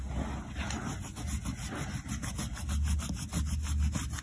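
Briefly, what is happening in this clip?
Wax crayon scribbling on notebook paper: a faint, continuous scratchy rubbing of quick back-and-forth strokes as an area is coloured in, with soft low thuds along with it.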